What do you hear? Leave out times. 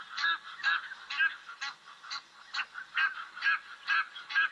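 A flock of birds calling.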